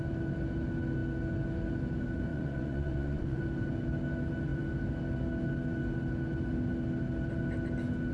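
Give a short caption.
Inside the cabin over the wing, a Boeing 737-700's CFM56-7B jet engines run at taxi power: a steady hum of several held tones over a low rumble.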